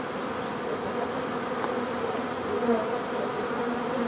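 A swarm of honeybees buzzing: a faint, steady hum, with now and then a single bee flying close by, its pitch sliding.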